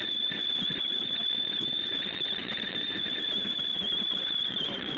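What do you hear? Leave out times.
Loud wind noise and running noise from a Keikyu New 1000 series train travelling at speed, with a steady high-pitched whistle over it that wavers slightly in pitch.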